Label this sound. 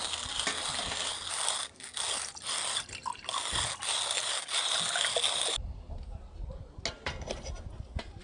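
coffee grinder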